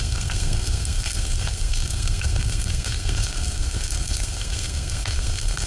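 Fire crackling: irregular sharp pops and snaps over a steady low rumble, with one louder pop about five seconds in.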